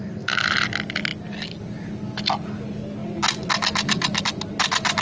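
Small hard candies and plastic candy tubs being handled, giving quick runs of sharp clicks and rattles: a short cluster near the start, a single click in the middle, and two fast runs of clicks in the second half.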